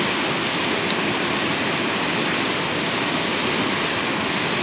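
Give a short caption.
Steady rushing noise with a few sharp ticks scattered through it.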